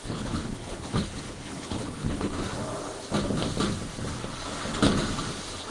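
A paper towel scrubbing along the metal bottom track of a shower enclosure, a rough rubbing with a few knocks of the gloved hand against the frame. It starts suddenly just after the beginning.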